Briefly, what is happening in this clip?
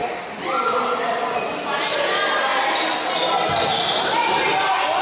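A basketball being dribbled and bouncing on a hardwood gym floor, with players' and spectators' voices calling out and echoing around the gym.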